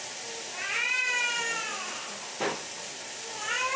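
Two drawn-out, arching hunger cries, one about a second in and another near the end, from a hungry young one waiting for its bottle of milk, with a single sharp click between them.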